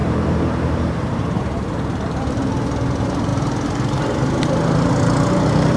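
A steady low mechanical hum, like a motor running, over a faint hiss.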